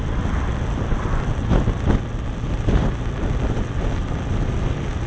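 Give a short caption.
Cagiva Navigator's V-twin motorcycle engine under way.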